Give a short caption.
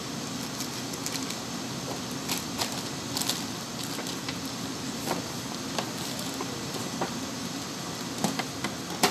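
Steady low machine hum of a kitchen, with scattered clicks and knocks from handling at a sushi counter.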